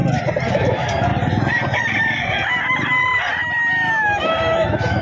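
Several gamefowl roosters crowing one after another, long crows overlapping at different pitches, each falling slightly in pitch at the end.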